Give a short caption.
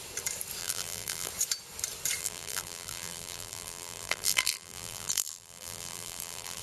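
Metal tongs and a wire grill net clinking and scraping against a brush cutter's steel muffler and the rim of a clay charcoal stove, in sharp scattered clicks.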